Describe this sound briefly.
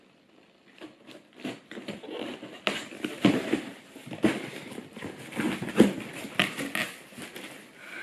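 Scissors cutting through packing tape on a cardboard shipping box, in small clicks and crackles.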